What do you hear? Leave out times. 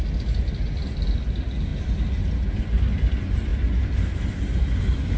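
Norfolk Southern freight train of open-top coal cars rolling past close by: steady rumble of steel wheels on the rails.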